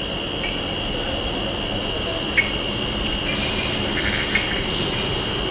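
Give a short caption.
Steady high-pitched insect chorus, several tones held without a break, with a few faint short chirps over it.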